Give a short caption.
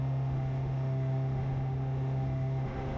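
Hangkai 12 hp outboard motor running at a steady cruising speed, with the hull splashing through the water and the wake hissing behind it.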